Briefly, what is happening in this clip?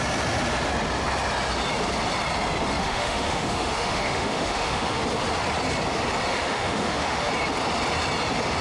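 EF210 DC electric locomotive and its container freight train running past at speed: loud, steady noise of wheels on rails.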